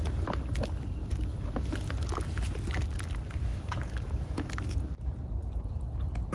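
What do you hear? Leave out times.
Wooden spoon stirring thick pea soup in a large enamel pot over a wood fire, with scattered short clicks and knocks over a steady low rumble.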